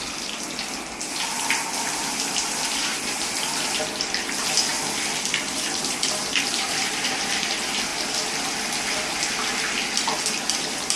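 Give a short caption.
Water spraying steadily from a RAINVISTA handheld shower head into a bathtub: an even hiss of spray with small splashes throughout.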